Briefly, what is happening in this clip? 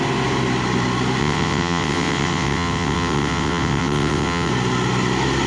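JCB backhoe loader's diesel engine working under load as the front bucket pushes soil, running steadily.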